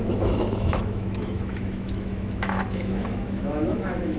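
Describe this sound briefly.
Chopsticks and spoons clinking now and then against ceramic bowls during a meal, over a steady low hum and faint background voices.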